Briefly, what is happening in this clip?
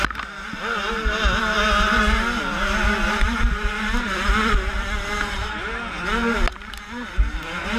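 Dirt bike engine running hard, its revs rising and falling as the throttle opens and closes through the track, heard from a camera on the bike with wind rumbling on the microphone.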